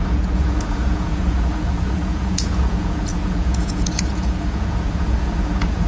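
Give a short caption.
Light metallic clicks and taps of a small tool working inside a DOM iX dimple-lock cylinder as its driver pins are taken out.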